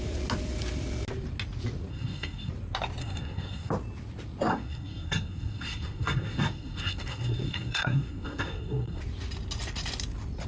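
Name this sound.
kitchen utensils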